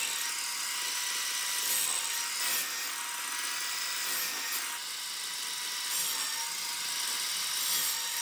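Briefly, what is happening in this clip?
A power tool running steadily on wood: a high whine over a dense hiss.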